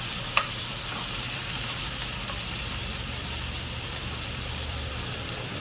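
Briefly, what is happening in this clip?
Cubes of filet steak and sliced onion sizzling in a nonstick frying pan on a gas cassette stove, with a few light ticks of chopsticks against the pan as the meat is turned.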